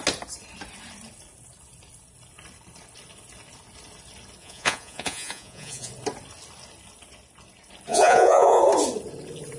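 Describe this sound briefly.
A dog barking.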